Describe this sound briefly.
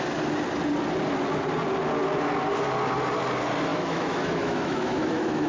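Several racing pickup trucks' engines running hard as the field laps the speedway oval. The overlapping engine notes rise and fall in pitch as the trucks pass.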